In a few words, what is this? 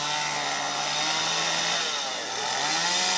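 chainsaw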